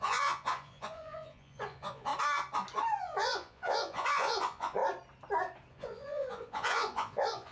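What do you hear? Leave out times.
Rhode Island Red hen cackling loudly, in quick runs of short repeated calls: an alarm cackle at barking dogs.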